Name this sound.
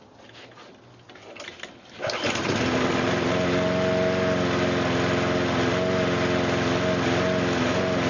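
lawn mower engine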